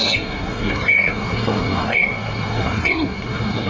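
A bird calling over and over, a short sharp call about once a second, over a steady low background rumble.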